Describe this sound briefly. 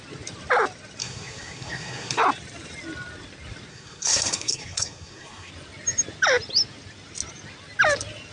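Francolin chicks peeping.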